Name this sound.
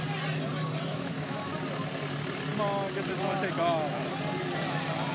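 car engine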